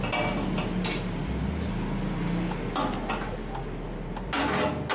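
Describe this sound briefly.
Intermittent clicks, taps and clatter of sheet-metal and plastic parts being handled and fitted into a microwave oven's cabinet.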